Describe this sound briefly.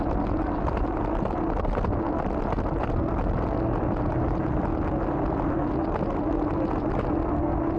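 Bicycle ridden over snow in deep cold: a steady hum that drops out briefly now and then, with frequent crackling clicks from the tyres and rumbling wind on the microphone.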